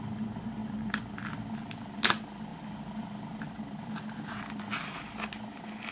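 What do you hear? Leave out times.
Pocket-knife blade slitting plastic shrink-wrap film.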